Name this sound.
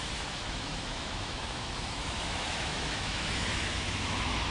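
traffic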